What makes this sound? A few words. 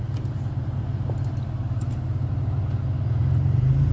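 vehicle engine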